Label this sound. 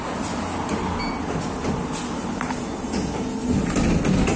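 bus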